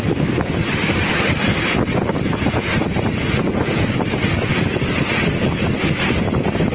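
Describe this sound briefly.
Loud, steady industrial din in a leaf-spring factory hall: a dense rumbling noise of running machinery with no clear rhythm or pitch.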